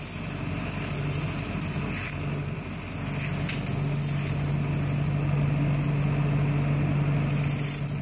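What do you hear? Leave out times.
An ODB 650 trailer-mounted leaf vacuum running steadily, its engine hum under the rush of the fan.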